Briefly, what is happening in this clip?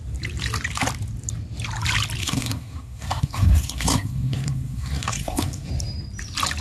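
Water splashing and dripping from a cupped hand into a plastic bucket of dry fishing groundbait, in irregular spatters, as the mix is wetted to make bait balls.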